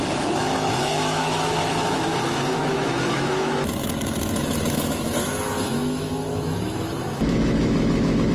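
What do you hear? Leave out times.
Drag-racing V8 engines revving in short pieces, the loudest a 1964 Chevelle Malibu SS's 421 cubic-inch small-block V8 at wide-open throttle on a pass.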